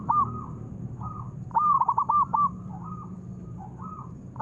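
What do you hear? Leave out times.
Zebra dove cooing in repeated phrases.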